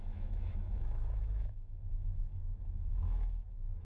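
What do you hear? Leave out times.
Inside the cabin of a BMW G20 3 Series driven at speed on a race track: engine and road noise with a heavy low rumble.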